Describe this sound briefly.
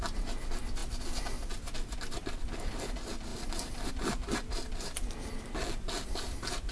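Fan brush dabbing and scrubbing oil paint onto a stretched canvas, a quick run of scratchy brush strokes.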